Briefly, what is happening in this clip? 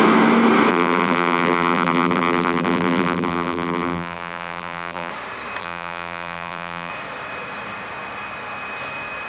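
Garbage trucks' diesel engines running.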